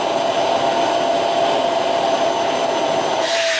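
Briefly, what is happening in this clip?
2100-watt Electrolux UltraFlex canister vacuum cleaner motor running with a steady whine.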